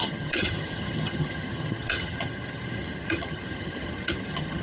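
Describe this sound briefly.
Spoon tapping and scraping against a plate of rice as food is scooped up: scattered light clicks at irregular intervals.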